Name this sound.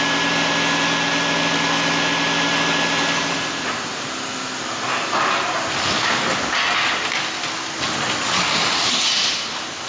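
excavator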